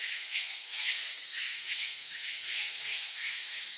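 A chorus of insects: a loud, steady high-pitched buzz, with a softer chirping pulse repeating about twice a second beneath it.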